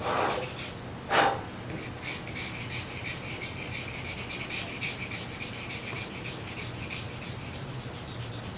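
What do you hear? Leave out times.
A stick eraser rubbing over charcoal-covered drawing paper in fast, short, even back-and-forth strokes, lifting out horizontal highlights.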